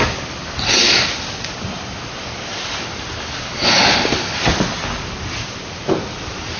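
A Samoyed sniffing through its nose: two short, sharp sniffs, the louder about a second in and another about four seconds in, followed by a couple of faint clicks and a small third sniff near the end.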